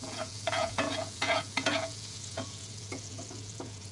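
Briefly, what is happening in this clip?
Oil and butter sizzling in a non-stick pan with cumin seeds and crushed cardamom in it, a steady hiss.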